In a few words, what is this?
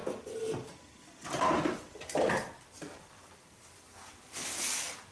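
food processor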